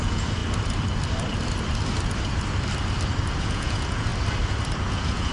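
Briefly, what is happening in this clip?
Steady low rumble.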